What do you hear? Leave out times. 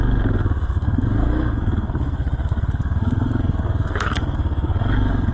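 Enduro motorcycle engines running over rough ground.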